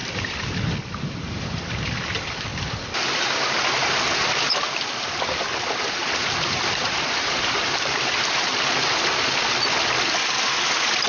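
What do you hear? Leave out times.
Water pouring steadily from the metal spout of a log water trough, a dense splashing rush.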